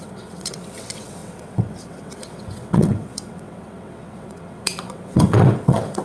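Thin 22-gauge floral wire being handled and cut with end-cutting nippers: scattered small clicks and a knock about two and a half seconds in, then a louder cluster of knocks and clatter about five seconds in.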